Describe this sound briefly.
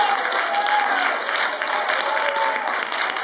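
Audience applause: many hands clapping steadily.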